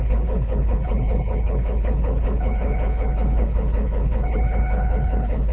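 Ford F-650 Super Duty's diesel engine turning with an even, rapid beat, heard from inside the cab.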